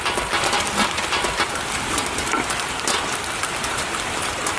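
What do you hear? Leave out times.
Tamarind fish curry boiling hard in a large pot: a dense hiss of bubbling with many small pops and crackles.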